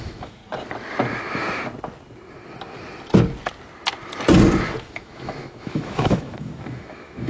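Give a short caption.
Cordless drill/driver working on a fastener inside a metal under-seat lock box. There is a short run of the drill's motor and scattered metal knocks and clatter.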